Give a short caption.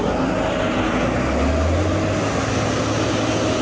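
Log truck's diesel engine running under load as the rig works in the mud.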